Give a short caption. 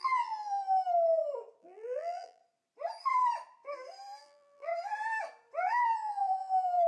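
A German Shepherd–Collie mix dog howls along with recorded wolf howls.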